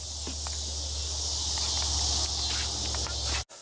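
Steady high-pitched insect chorus over a low steady hum, with a few light clicks, swelling slightly and then cutting off abruptly shortly before the end.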